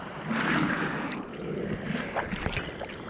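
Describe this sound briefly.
Seawater sloshing and splashing right at a waterline GoPro in the surf, with wind buffeting the microphone.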